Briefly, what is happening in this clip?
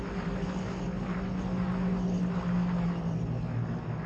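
Polaris RZR 900 side-by-side cruising at speed on pavement: its twin-cylinder engine gives a steady drone, mixed with wind rush.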